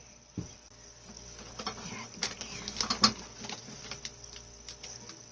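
Light clicks and taps of paint bottles and cups being handled on a work table, bunched into a cluster of sharp clicks about halfway through, over a faint steady high whine.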